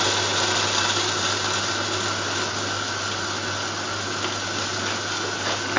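Smoked bacon lardons frying gently in oil in a stainless steel stock pot on a low heat: a faint, steady sizzle over a low hum, with two small clicks near the end.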